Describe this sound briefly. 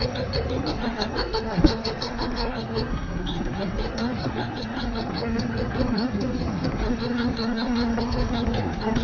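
Traxxas TRX-6 6x6 RC crawler's sensored brushless motor and geared drivetrain whining as it crawls up a rock face.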